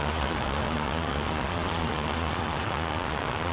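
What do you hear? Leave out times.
Steady expressway traffic noise: tyres and engines of cars and trucks passing at speed, with a constant low rumble.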